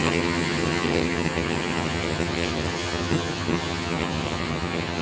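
Steady rushing of hot-spring water in a volcanic geothermal vent field, with two soft thumps a little over halfway through.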